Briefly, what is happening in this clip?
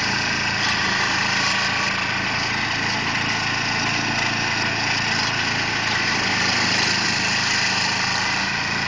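2004 Carlton SP4012 stump grinder running steadily, its cutter wheel grinding into a stump, with the higher grinding hiss growing and easing in stretches over the steady engine.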